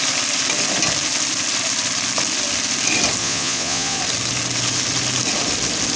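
Goat meat frying in a kadai of oil-rich spice paste, sizzling steadily. The masala has released its oil, the stage at which the meat is browned in the spices.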